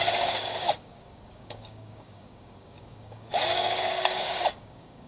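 Cordless drill run twice, about a second each, its bit on a screw in a computer power supply's metal case; each time the motor spins up and winds back down.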